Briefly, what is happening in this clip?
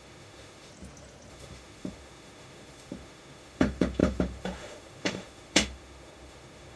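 Wooden spoon stirring and knocking against a metal cooking pot, with scattered light knocks over a steady hiss.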